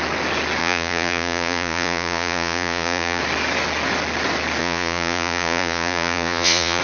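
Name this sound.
locomotive engine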